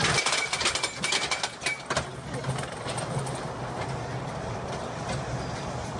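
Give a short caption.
Amusement ride running, heard from the rider's seat.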